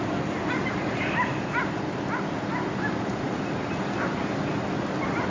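A dog yipping and whimpering in short high calls through the first half, over a loud, steady mechanical rumble with a low hum, the running of the fire engine.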